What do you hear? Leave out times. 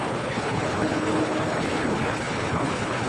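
Steady, even hiss of room noise in a hall, the kind made by a fan or air cooler, with a faint high steady whine above it.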